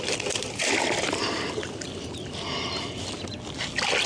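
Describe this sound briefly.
Water trickling and splashing in short, irregular bursts.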